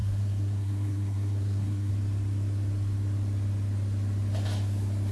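Steady low hum with no change in pitch or level, and a faint short rustle about four and a half seconds in.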